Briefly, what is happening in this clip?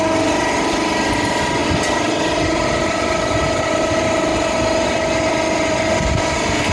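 Hydraulic horizontal cardboard baler running, its pump and motor giving a steady hum with several tones held over one another.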